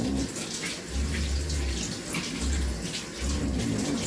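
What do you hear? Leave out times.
Kitchen tap running into a stainless steel sink while hands are washed under it, the splashing rising and falling as the hands move in the stream.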